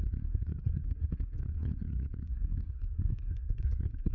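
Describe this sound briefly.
Steady wind rumble buffeting the microphone of a camera moving along a rough dirt path, with a constant small clatter and rattle from the ride.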